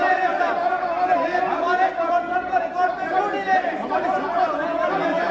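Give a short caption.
Many members of the house talking and calling out at once, a steady din of overlapping voices in a large chamber with no single speaker standing out.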